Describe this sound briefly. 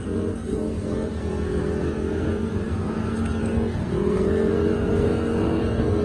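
Harley-Davidson V-twin motorcycle engine held at high revs while the rear tyre skids on asphalt in donuts.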